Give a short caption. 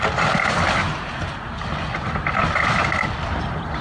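Excavator tearing into a house's roof during demolition.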